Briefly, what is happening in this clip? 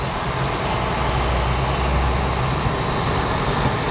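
Ford 5.4 L Triton gasoline V8 idling steadily and running quietly, heard from beneath the truck.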